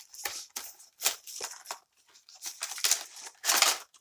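Clear plastic toy packaging crinkling as it is pulled and torn open, in irregular rustling bursts, the loudest near the end.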